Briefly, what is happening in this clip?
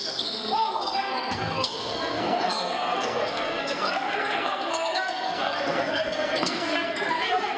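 Basketball dribbled on a hardwood gym floor amid continuous chatter and shouts from the crowd and players.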